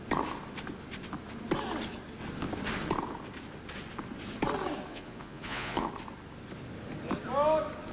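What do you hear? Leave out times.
A tennis rally on a clay court.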